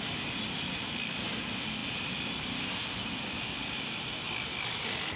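Hot air blower running steadily, its fan blowing with an even rushing hiss, while self-adhesive bituminous membrane is being fixed; the hiss cuts off suddenly near the end.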